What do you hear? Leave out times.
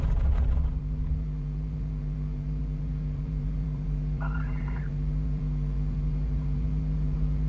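Steady low electrical hum and rumble from a barn owl nest-box camera's microphone.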